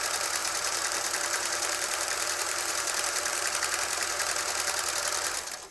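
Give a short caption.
Sewing machine running steadily at speed, stitching free-motion quilting.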